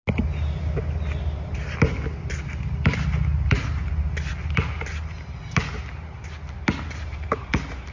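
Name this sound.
basketball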